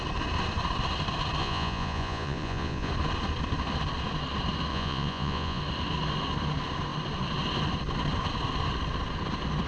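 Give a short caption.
Motorcycle engine running steadily under way, with wind rushing over the helmet-mounted microphone.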